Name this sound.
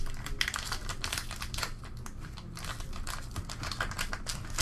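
card pack wrapper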